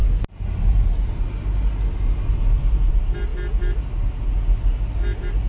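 A car's horn tooting, three quick beeps about three seconds in and two more near the end, over the steady low rumble of a car driving, heard from inside the cabin.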